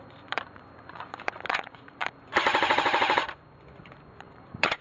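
Airsoft AK rifle firing one rapid full-auto burst of just under a second, about midway through, back in action after a jam. Scattered sharp clicks and knocks from handling the gun come before and after the burst.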